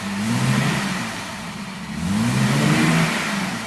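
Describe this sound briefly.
1965 Mercedes-Benz 230SL's fuel-injected straight-six idling, heard from the driver's seat, and blipped with the throttle several times, often two revs close together, each rising and falling back to idle.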